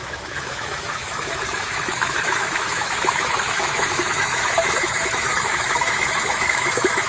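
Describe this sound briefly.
A small cascade of water pouring off a stone ledge and splashing into a flowing channel below.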